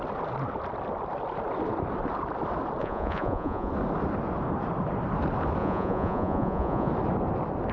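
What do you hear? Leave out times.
Water rushing and splashing around a surfboard riding and paddling through small waves, a steady churning noise picked up by a GoPro action camera's microphone close to the water.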